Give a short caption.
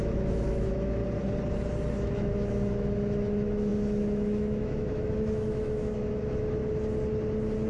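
John Deere motor grader's diesel engine running steadily, heard from inside its cab.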